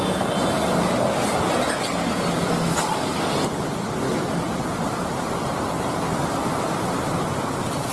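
Large tour buses driving past on a busy street: steady diesel engine and road noise with surrounding traffic, fading near the end.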